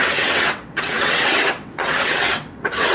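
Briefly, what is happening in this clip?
Razor blade scraping excess cured CA glue coating off the wooden veneer deck of a kayak model.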